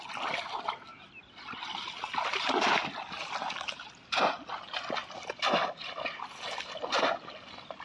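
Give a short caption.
Shallow, muddy field water splashing and sloshing as a bamboo polo basket trap is thrust down into it and a person wades.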